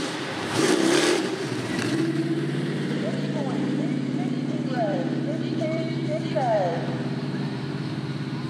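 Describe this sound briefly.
A mud-bog pickup truck's engine held at high revs as the truck drives through the pit.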